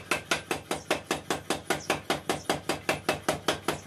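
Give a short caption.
A 30 kg mechanical power hammer pounding a steel sickle blade on its anvil block.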